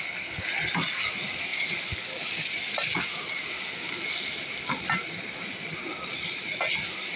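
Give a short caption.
Minced meat (keema) sizzling steadily as it fries in its spice masala in a small metal pot, while a wooden spoon stirs it and knocks and scrapes against the pot at irregular intervals.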